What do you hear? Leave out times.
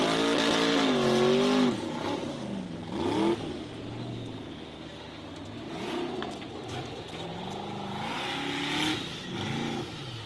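Formula Offroad hill-climb buggy's engine revving hard under load as it climbs a steep gravel slope. The revs sweep up and fall back again and again as the throttle is worked, with a few brief lifts off the throttle.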